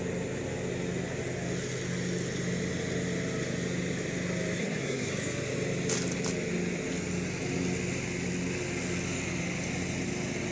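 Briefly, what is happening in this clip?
Engine of a 1967 Ford Galaxie 500 convertible idling steadily.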